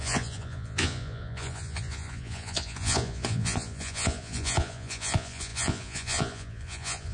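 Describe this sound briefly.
A stack of 1987 Donruss baseball cards handled and flipped through by hand: a string of short, sharp clicks and rubs as the card edges slide past one another.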